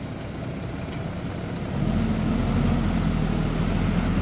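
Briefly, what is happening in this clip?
The 12-litre Mack AMI inline-six turbo diesel of a 2004 Mack Granite truck running under way, its pitch rising and dropping back several times as it revs and settles.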